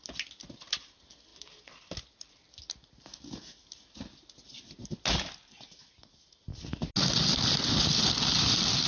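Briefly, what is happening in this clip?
Hatchet chopping small firewood into kindling: four sharp single chops spread out, with quiet handling of sticks between them.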